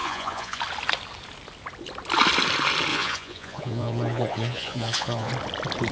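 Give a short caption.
Shallow pond water splashing and sloshing as a person wades and scoops through it by hand.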